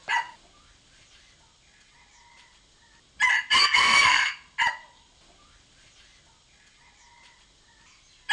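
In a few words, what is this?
junglefowl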